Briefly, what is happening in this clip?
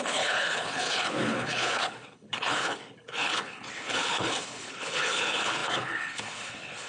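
Plastic spoon scraping thick frost off a freezer's inner walls.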